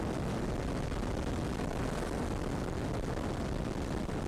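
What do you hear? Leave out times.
Wind rushing over the microphone of a moving motorcycle, with the KTM Duke 200's single-cylinder engine running steadily underneath at road speed.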